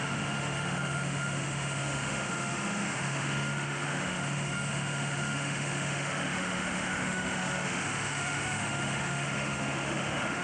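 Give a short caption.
Steady running of a heavy machine's diesel engine, such as an earth-moving loader, with a thin high whine over it.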